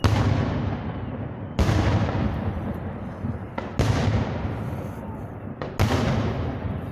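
Aerial firework shells bursting overhead in a fireworks display, a loud bang about every two seconds, each followed by a long echo that fades away.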